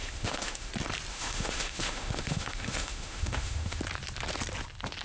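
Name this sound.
footsteps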